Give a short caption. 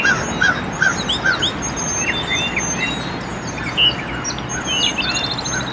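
Several songbirds singing and calling, with many short chirps and whistles overlapping throughout, over a faint steady low hum.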